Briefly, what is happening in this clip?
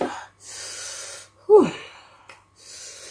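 A person eating fufu and soup with her fingers.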